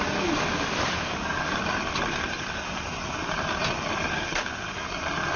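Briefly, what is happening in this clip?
Stone hand quern being turned, the upper millstone grinding steadily on the lower one.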